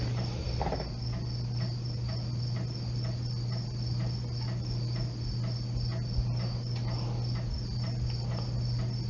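Early-1960s Hoover table fan coasting down after being switched off: faint, evenly spaced ticking as the blade assembly slows toward a stop. A steady high pulsing trill and a low hum run underneath.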